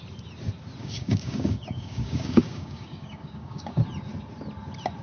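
A large kitchen knife knocks and scrapes on a round wooden chopping board as an eel is cut. There are half a dozen irregular sharp knocks, the loudest about two seconds in and another about three and a half seconds in. Faint short bird chirps sound in the background.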